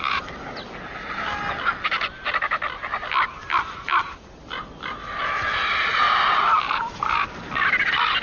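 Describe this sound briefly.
Ravens and griffon vultures squabbling over a carcass, giving harsh calls.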